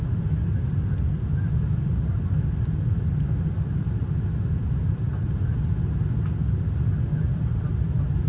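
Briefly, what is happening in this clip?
Steady low rumble of cabin noise inside a Boeing 787-8 airliner: engine and airflow noise heard from a passenger seat, even and unchanging.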